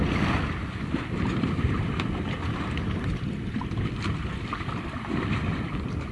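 Steady low outdoor wind rumble on the microphone, with faint scattered clicks.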